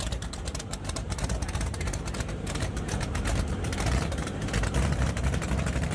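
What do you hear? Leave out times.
Rumble of hot rod engines running at low speed as cars move slowly through the show lot, with crowd chatter.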